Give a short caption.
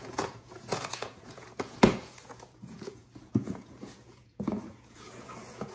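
Cardboard shipping box being opened by hand: irregular tearing, scraping and crinkling of tape and cardboard, with scattered sharp knocks.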